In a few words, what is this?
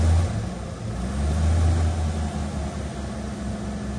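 car engine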